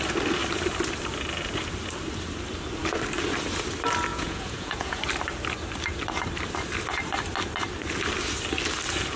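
Cut water lily stems tipped into a wok of simmering soup, then a wooden spoon stirring in the wok, knocking against its metal side in a quick string of sharp clacks, a few ringing briefly.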